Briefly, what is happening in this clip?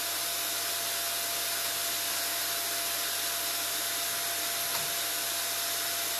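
Vacuum cleaner running steadily with a constant whine, and a few brief knocks now and then.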